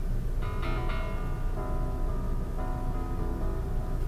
Mackintosh-Corry Hall, University Ave, Kingston, ON, Canada - Metal shelf in room E318, played by wind drafts
Recording of metal shelf in office, sounded by wind draft from open window. Edirol R-09.
29 June, 12:48